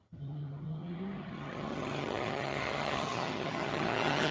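Range Rover SVAutobiography with a Fi Exhaust valvetronic cat-back exhaust accelerating toward the listener; the exhaust note rises in pitch and grows louder, loudest near the end. The sound cuts in abruptly just after the start.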